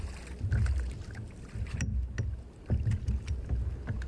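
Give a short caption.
Fishing kayak on the sea: uneven low rumbling bursts of water and wind buffeting the hull and microphone.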